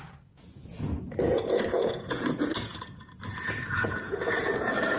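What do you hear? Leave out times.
Small die-cast toy cars rolled by hand across a wooden floor, their little wheels rattling along.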